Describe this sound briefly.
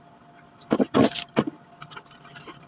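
Irregular sharp clicks and taps of a wooden craft stick stirring slime against the sides of a plastic tub as activator is mixed in.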